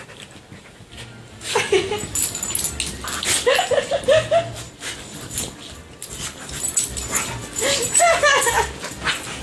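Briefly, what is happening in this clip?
Two dogs play-fighting on a bed.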